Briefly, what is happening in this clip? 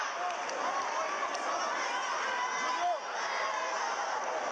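A crowd of spectators shouting and cheering, many overlapping voices calling out at once with no pause.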